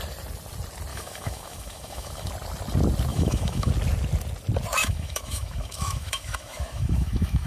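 Chicken curry simmering in a metal pot over a wood fire while a metal spoon stirs it, with a few clinks of the spoon against the pot around the middle. A low rumble runs underneath, louder from about three seconds in.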